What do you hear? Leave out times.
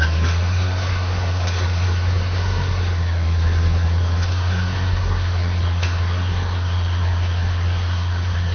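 Ford 8N tractor's four-cylinder engine running steadily while the tractor maneuvers and skids a heavy log.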